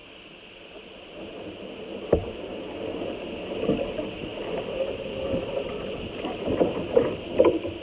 Powell Street, Avondale, Auckland, New Zealand - Puriri tree sounds at night
Contact microphone bound with tyre inner tube to trunk of sappling Pūriri tree in Oakley Creek